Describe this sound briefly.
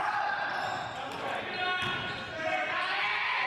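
A basketball bouncing on a hardwood gym floor during play, with players' voices echoing in the hall.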